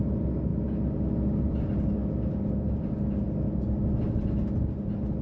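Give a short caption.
Diesel engine of a 2008 Mercedes-Benz O530 Citaro Facelift Ü bus idling steadily while the bus stands, heard from inside the passenger compartment.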